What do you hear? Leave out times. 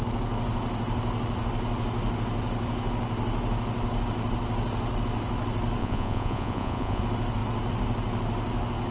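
A steady low hum with an even hiss, unchanging throughout.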